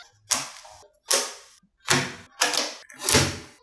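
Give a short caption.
Small magnetic balls clicking and snapping together as they are pressed into place by hand.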